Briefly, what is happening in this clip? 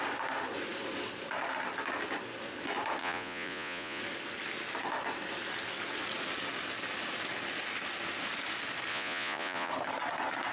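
Hokkien noodle stir-fry sizzling steadily in a non-stick frying pan.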